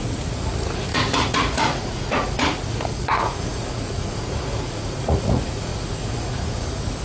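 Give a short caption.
Metal tools and clamp handles clinking and clanking in short groups of quick, sharp strikes while an engine block is being clamped down on a cylinder boring bar machine, over a low steady hum.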